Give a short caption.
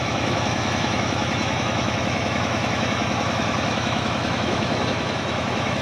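Homemade engine-driven circular sawmill running steadily as its large blade rips a mahogany log lengthwise into a slab.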